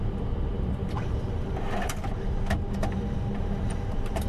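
Steady low rumble and hum on an Airbus A320 flight deck, with the APU running and its bleed air on as the engines are shut down at the stand. A few sharp clicks sound over it.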